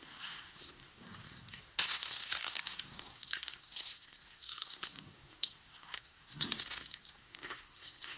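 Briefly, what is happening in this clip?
Lay's potato chips being bitten and chewed up close.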